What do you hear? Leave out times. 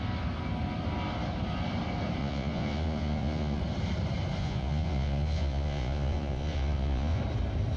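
Boeing 767-300ER freighter's twin General Electric CF6 turbofans spooling up to takeoff thrust.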